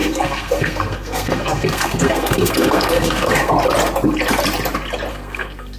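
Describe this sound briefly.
Milk pouring from a large plastic jug into an aluminium pot, splashing as it fills.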